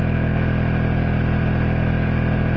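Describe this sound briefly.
Honda EU2000i inverter generator's single-cylinder four-stroke engine running steadily at a constant pitch, held at speed under a load of about 2100 watts.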